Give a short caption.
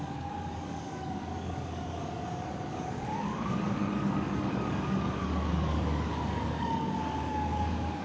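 Kalmar reach stacker's diesel engine and hydraulics running with a steady high whine.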